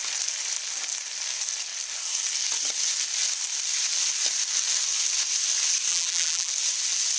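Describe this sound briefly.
Bitter gourd and potato pieces sizzling steadily in hot oil in a metal wok while a spatula stirs them, with a few sharp knocks of the spatula against the pan. The spice paste is being cooked down with the vegetables.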